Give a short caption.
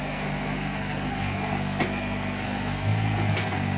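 2007 Doosan 55 mini excavator's diesel engine running steadily while the machine works its arm and tracks, with a few sharp metallic clanks.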